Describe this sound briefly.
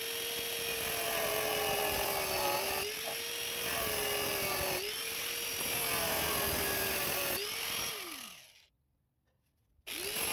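A few sharp knocks and clicks as siding boards are handled.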